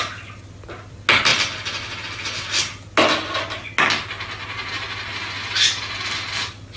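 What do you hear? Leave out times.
Small tennis balls knocked and rolling across a hardwood floor by a budgie.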